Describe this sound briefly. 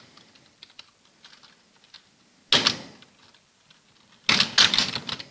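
Computer keyboard typing in several short quick runs of keystrokes, with pauses between the runs.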